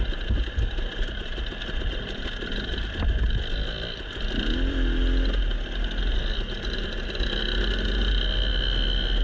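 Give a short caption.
Dirt bike engine revving up and easing off again and again while riding a trail, over a low rumble.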